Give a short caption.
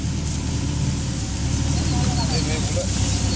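Diesel engine of a backhoe loader running steadily.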